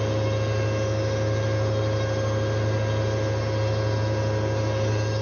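Thickness planer running steadily: a low motor hum with a few held whining tones over an even hiss. The held tones shift near the end.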